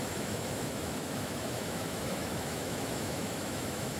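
Steady rush of running water from a rocky mountain stream.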